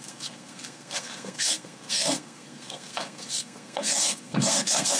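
Short, scratchy scribbling strokes on paper, faint, a few scattered at first and then a quicker run of them near the end.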